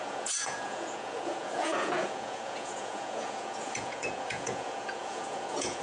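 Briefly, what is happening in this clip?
Metal clinks and knocks as a Volkswagen Type 4 cylinder barrel is pushed along the head studs over its piston toward the crankcase. There are several short, separate clinks.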